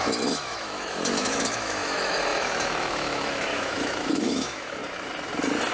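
Yamaha YZ dirt bike engine running at low speed, with two short louder revs about four and five and a half seconds in.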